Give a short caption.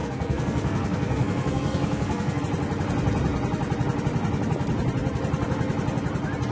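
Small fishing boat's engine running steadily, a constant even hum with no change in speed.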